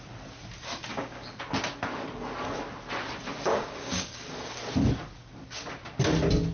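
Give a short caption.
Irregular knocks, clicks and rustling from a large flat-screen TV and its cardboard and plastic packaging being handled.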